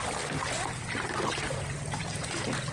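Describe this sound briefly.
A small boat motor running steadily, with water rushing and splashing along the hull of a wooden outrigger canoe and a few sharp knocks and splashes now and then.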